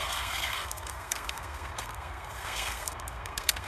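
Snow crunching and scraping in uneven bursts, with scattered sharp clicks, as a small RC crawler on a nearly flat battery pushes into the snow and packs its front tyres with it, close to boots stepping in the snow.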